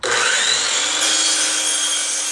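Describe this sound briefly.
An electric saw cutting flooring.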